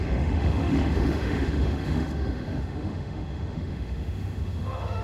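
Freight cars rolling past on the rails, the wheels rumbling with a light high squeal. About four and a half seconds in, a locomotive horn blows once for about a second and a half.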